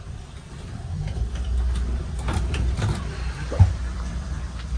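Low rumble of a small fishing boat under way in choppy water, rising about a second in, with scattered knocks and one sharp knock near the middle.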